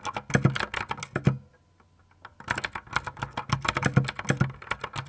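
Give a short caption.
Fast typing on a mechanical keyboard with Gateron Blue clicky switches.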